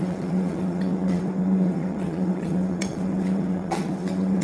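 A steady low electrical hum, with a few light clicks and knocks of a ceramic mug and tableware about three to four seconds in.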